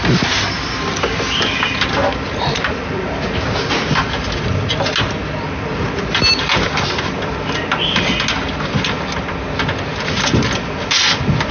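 Handling noise: scattered light clicks and knocks over a low background, with a longer, louder rustle near the end.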